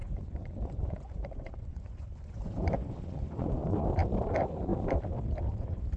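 Wind buffeting the microphone with choppy water splashing and lapping around a kayak, the splashing louder for a couple of seconds about halfway through, with a few small clicks and slaps.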